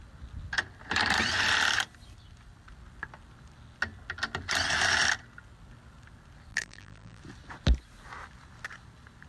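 Cordless impact driver with a socket running the lug nuts of a car wheel loose in two short bursts, about a second in and about five seconds in. Light clicks between them and a single sharp knock near the end.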